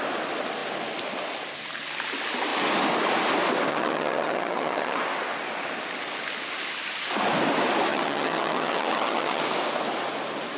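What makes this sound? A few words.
sea waves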